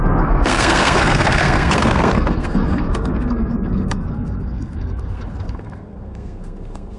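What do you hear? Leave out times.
Steady road and wind noise inside a car at highway speed.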